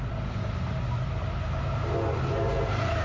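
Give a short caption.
CSX manifest freight train passing at speed.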